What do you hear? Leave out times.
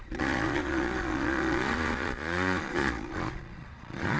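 Dirt bike engine ridden hard on a rough trail, its note climbing in pitch again and again as the rider accelerates through the gears, dipping briefly each time the throttle is shut. Wind rushes over the microphone and the bike clatters over the bumps.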